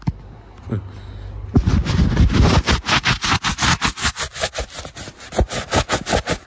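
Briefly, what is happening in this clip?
Handling noise on a phone: a finger rubbing and tapping over the camera lens and microphone, making quick runs of scrapes and knocks.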